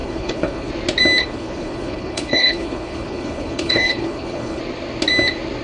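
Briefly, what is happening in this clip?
MPP Solar LV2424 inverter's front-panel buttons being pressed to page through its display, each press giving a click and a short, high beep.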